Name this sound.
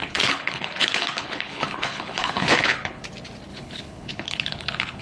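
cookies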